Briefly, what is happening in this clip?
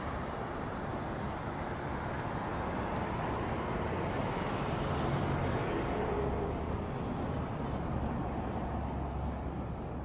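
City road traffic: a steady hum of cars.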